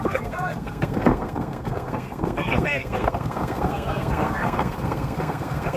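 Intermittent voice over a steady low rumble of wind and water against a small boat, with short knocks and rustles as wet crab netting is hauled aboard by hand.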